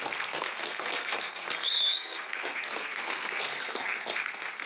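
Audience applauding steadily after a rousing line of a speech. About one and a half seconds in, a high wavering whistle cuts through for about half a second.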